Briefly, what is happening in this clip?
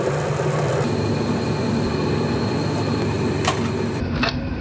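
Steady drone of workshop machinery running.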